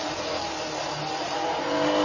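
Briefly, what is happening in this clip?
A belt-driven drilling spindle powered by a small 775 DC motor runs a 6.3 mm drill into steel, making a steady cutting and rubbing noise over the motor's whine. A drill this size is about the limit of the motor in solid steel.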